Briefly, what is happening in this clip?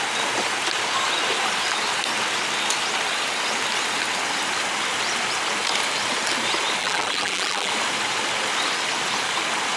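Steady rush of flowing water.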